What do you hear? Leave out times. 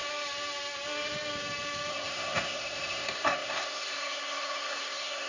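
The small propeller motors of an HF F803C mini quadcopter whine steadily at high speed with the transmitter switched off. The drone has lost its radio link and the motors run on instead of stopping, the fault that makes it fly away.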